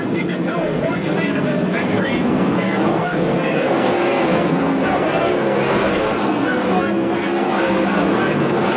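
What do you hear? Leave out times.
Several 410 sprint cars' methanol-burning V8 engines running on a dirt oval, their pitch repeatedly rising and falling as they lap through the turns.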